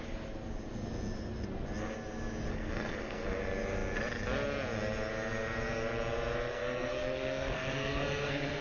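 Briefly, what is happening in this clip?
Yamaha RX-King's two-stroke single-cylinder engine under way, heard from the saddle: its pitch climbs steadily and drops back at each gear change, a few times, over steady wind noise.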